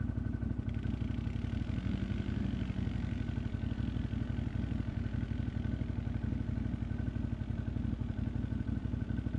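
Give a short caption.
ATV engine running steadily.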